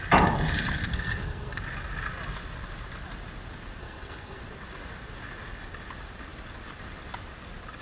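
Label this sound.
tennis racket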